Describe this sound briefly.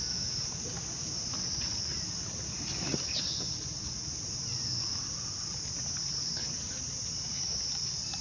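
Steady high-pitched insect chorus, swelling and fading in slow waves.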